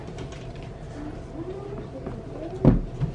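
Indistinct background chatter of young children, with a sharp knock about two and a half seconds in and a lighter one just after.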